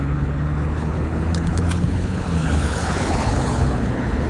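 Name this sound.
road traffic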